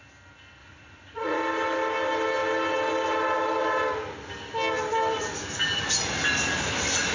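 Amtrak passenger train's GE Genesis diesel locomotive sounding its horn as it nears a grade crossing: one long blast of about three seconds, then a short one. The diesel locomotives then run past close by, with loud wheel and rail noise.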